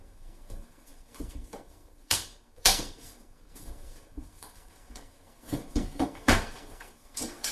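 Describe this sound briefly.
Irregular knocks and clicks of hard plastic parts being handled and pressed together, as a fabric seat pad and armrests are fitted onto a high chair's plastic seat.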